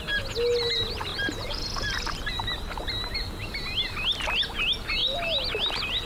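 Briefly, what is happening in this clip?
A chorus of several birds singing and calling: quick high chirps, slurred notes and trills over a series of short, repeated low calls.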